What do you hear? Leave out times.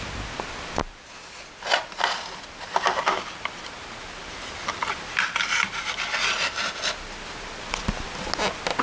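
Handling noise: scattered clicks, rubs and short scrapes.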